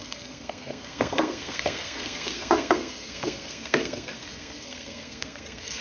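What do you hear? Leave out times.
Pork belly frying in a wok while a metal spatula stirs it, scraping and clanking against the pan now and then.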